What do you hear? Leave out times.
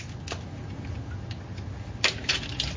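Hands handling a wiring connector and a power probe's test-lead clip.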